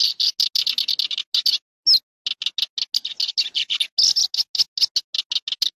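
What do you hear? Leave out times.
A small songbird singing.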